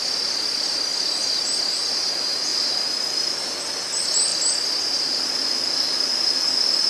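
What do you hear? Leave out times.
Insects trilling in a steady high chorus.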